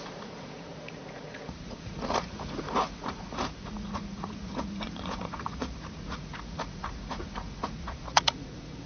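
Chewing a mouthful of cabbage-leaf wrap with rice and spam ssamjang: soft crunching bites repeating about every half second, a few louder crunches two to three seconds in. Two sharp clicks close together near the end.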